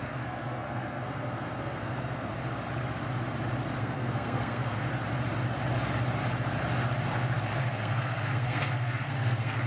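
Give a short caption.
Diesel locomotive hauling a passenger train, its engine running with a steady low drone.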